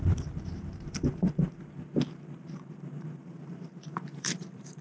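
Wallabies biting and chewing snacks right at the microphone, with a quick run of sharp crunches between about one and two and a half seconds in and another near the end, over a steady low hum.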